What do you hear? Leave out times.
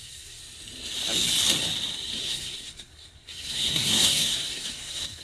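K'nex roller coaster train on 3D-printed ball-bearing wheel assemblies rolling along plastic K'nex track.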